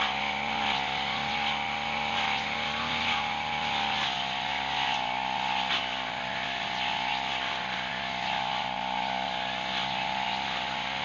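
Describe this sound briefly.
Backpack brush cutter's small petrol engine running at high speed as its cutting head mows through weeds and grass; the engine note wavers a little as the load changes.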